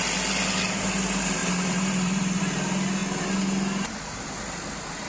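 Farm tractor's diesel engine running hard with a steady note as it pulls a heavily loaded trolley through mud. About four seconds in, the engine note drops and gets quieter.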